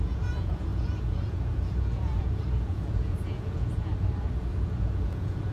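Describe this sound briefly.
Steady low rumble of a passenger train coach rolling at speed, heard from inside the car.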